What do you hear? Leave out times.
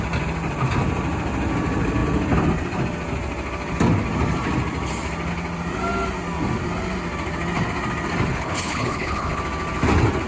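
Autocar McNeilus ZR automated side-loader garbage truck working at the curb.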